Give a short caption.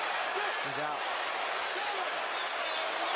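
Boxing arena crowd cheering and shouting after a knockdown: a dense, loud din of many voices.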